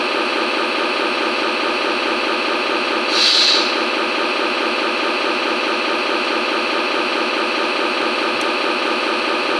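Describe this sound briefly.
Sound module of a scale RC MAN tractor unit playing a steady diesel-engine idle through its small speaker, thin with no deep bass.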